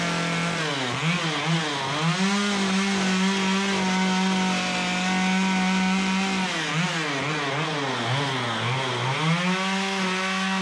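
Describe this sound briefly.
Stihl two-stroke chainsaw running at high revs while carving lines into a log.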